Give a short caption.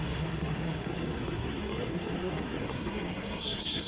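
Steady low drone of engine traffic.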